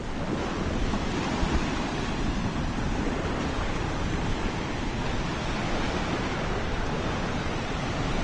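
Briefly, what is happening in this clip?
Small waves washing up on a sandy shore, with wind gusting over the microphone.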